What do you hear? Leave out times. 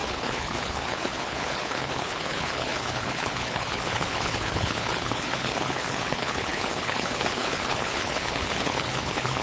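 Rain falling steadily on a wet paved street: a constant, even hiss of drops on the pavement and road.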